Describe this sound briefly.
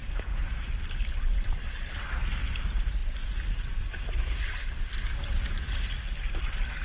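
Wind buffeting the action-camera microphone with a steady low rumble, over choppy lake water slapping and splashing against an inflatable kayak.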